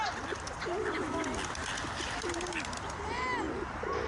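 Feral pigeons cooing repeatedly in low, wavering phrases. Two higher arched calls sound over them, and a quick run of sharp clicks comes around the middle.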